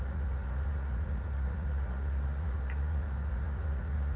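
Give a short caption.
Steady low hum with a faint higher tone above it, unchanging throughout, with a few faint ticks.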